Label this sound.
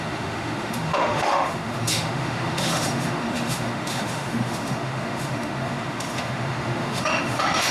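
charcoal grill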